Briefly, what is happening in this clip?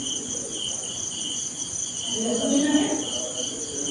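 Crickets chirring steadily: a continuous, finely pulsing high trill.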